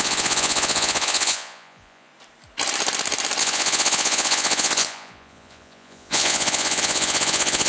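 Impact wrench hammering on a wheel's lug bolts in three bursts of roughly two seconds each, driving the lugs tight on a newly mounted wheel.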